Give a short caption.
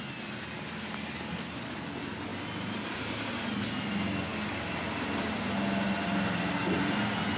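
Engine noise of something passing, with a low hum and a high whine over it.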